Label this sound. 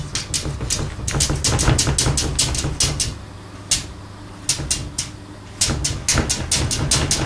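cat scratching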